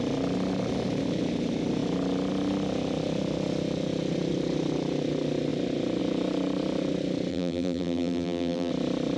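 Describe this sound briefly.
Dirt bike engine running steadily while riding, recorded from on the bike. Its note shifts a little with the throttle.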